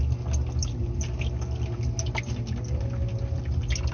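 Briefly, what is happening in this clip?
Aquarium water trickling and dripping: many rapid, irregular small splashes over a steady low hum.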